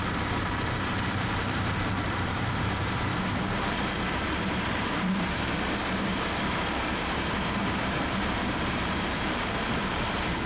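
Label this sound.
miniature train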